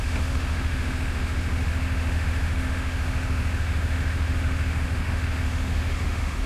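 Ford Taurus engine idling rough with a dead miss: cylinder 1 gets no spark from a bad ignition coil.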